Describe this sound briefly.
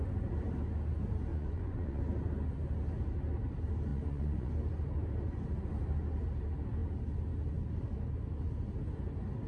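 Steady low rumble of road and tyre noise heard inside a car cruising on a highway.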